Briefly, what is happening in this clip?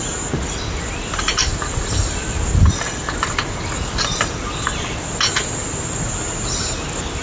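Wheel lug nuts being fitted and tightened by hand, giving scattered sharp metallic clicks and one dull knock, over a steady high insect chorus.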